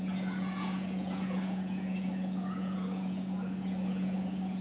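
Chicken, curd and fried onions cooking in oil in a pan, with faint sizzling and small crackles. A steady low hum runs underneath throughout.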